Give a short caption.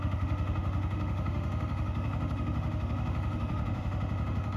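Two-wheel power tiller's single-cylinder diesel engine running steadily under load while ploughing a paddy field.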